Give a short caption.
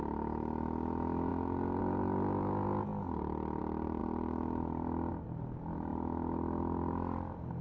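Honda CB350 RS's single-cylinder engine and exhaust under way.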